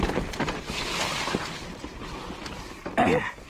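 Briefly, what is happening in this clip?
Mountain bike riding fast down a dirt forest singletrack: wind buffets the camera microphone while the tyres run over dirt and dry brush and the bike rattles and knocks over bumps.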